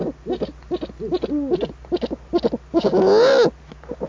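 Eurasian eagle-owl calling: a quick run of short calls at about four a second, with one long, loud, harsh call that wavers up and down in pitch about three seconds in.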